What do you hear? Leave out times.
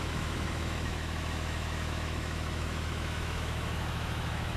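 John Deere tractor's diesel engine running at a steady speed while pulling a rotary hay tedder across the field, heard from the open cab.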